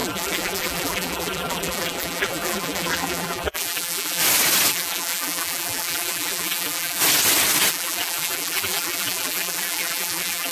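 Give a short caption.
Heavy rain pouring onto wet pavement and ground.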